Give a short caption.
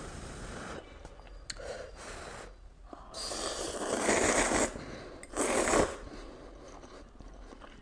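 Close-miked eating of soupy Maggi instant noodles.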